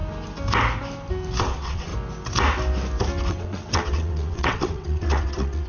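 Chef's knife chopping carrot on a wooden cutting board: about seven separate, unhurried strokes, each a sharp knock of the blade on the board.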